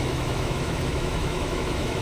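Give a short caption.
Steady low machine hum and whir, unchanging throughout, with most of its weight in the bass.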